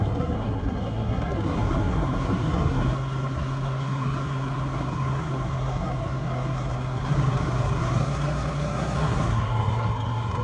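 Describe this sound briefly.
Yamaha Virago XV250's small air-cooled V-twin engine running while riding, over a rush of wind.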